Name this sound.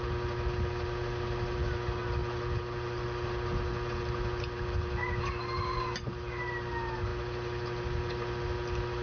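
rooster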